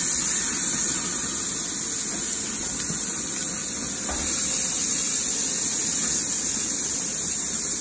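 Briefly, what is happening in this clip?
New York strip steaks searing on a hot propane grill grate.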